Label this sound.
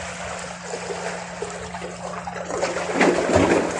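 sea waves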